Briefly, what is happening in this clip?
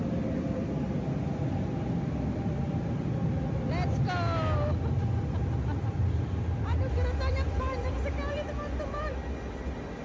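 RER A double-deck electric train pulling into an underground station: a loud rumble that drops in pitch as it slows.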